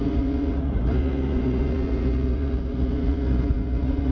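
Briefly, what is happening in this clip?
Rieju MRT 50's two-stroke single-cylinder engine with its derestricted stock exhaust, running at a steady cruising speed.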